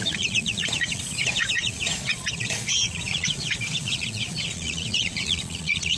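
Young chickens, about five weeks old, peeping continuously: a dense run of short, high-pitched chirps, several a second.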